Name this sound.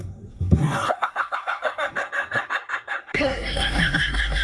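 laughter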